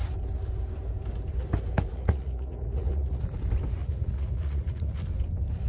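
Steady low rumble of a moving Amtrak Superliner sleeping car heard from inside the roomette, with a few light clicks about one and a half seconds in.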